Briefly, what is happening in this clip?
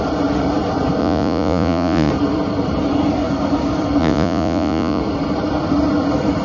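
Steady low hum from the lit propane fish fryer.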